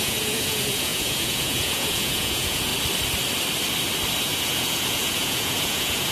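Steady rushing of flowing river water, with a continuous high-pitched hiss on top that does not change.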